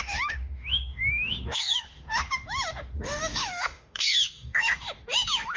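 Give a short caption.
Indian ringneck parakeets chattering.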